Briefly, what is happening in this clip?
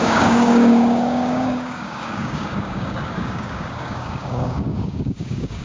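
Audi A3 hatchback's engine revving hard under acceleration. Its pitch climbs several times as it pulls through the gears, dropping briefly at each gear change.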